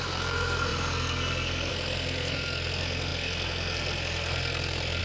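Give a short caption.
Small crawler bulldozer's diesel engine running steadily as the dozer pushes soil with its blade.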